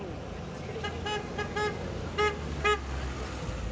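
Kenworth cab-over box truck's horn giving six short toots in quick succession, the last four loudest, over a low idling and traffic rumble.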